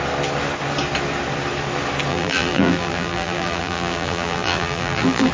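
Spoon and fork clinking and scraping on a ceramic plate while eating, with a couple of sharp clinks about two and a half seconds in and two more near the end, over a steady low hum.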